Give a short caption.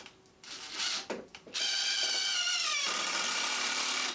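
Cordless drill driving a star-drive screw into a wooden cross member: a brief blip.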